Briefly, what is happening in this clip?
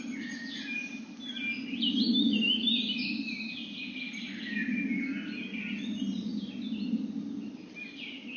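Woodland birdsong: several songbirds singing in overlapping chirping phrases.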